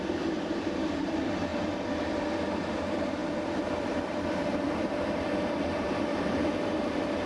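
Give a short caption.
Electric locomotives at a station.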